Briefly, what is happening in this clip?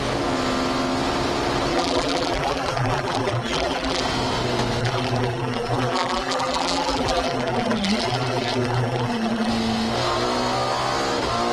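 Fiat 131 rally car's engine heard from inside the cabin.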